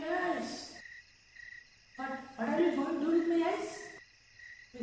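Crickets chirping in short, evenly spaced pulses, with a person's voice speaking briefly at the start and again for about two seconds in the middle.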